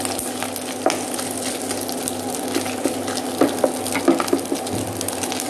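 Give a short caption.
Food sizzling in oil in a nonstick frying pan as dried fish and green chilies are stir-fried, with a wooden spatula scraping and clicking against the pan now and then. A steady low hum runs underneath.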